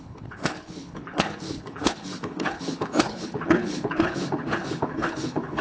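1937 Beijer 25 HP horizontal hot bulb engine running, its flywheels turning, with a string of sharp knocks at an uneven beat of about two to three a second over a low mechanical rumble.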